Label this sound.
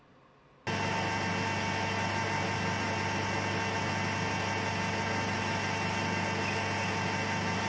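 lathe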